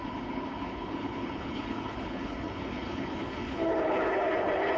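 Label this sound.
freight train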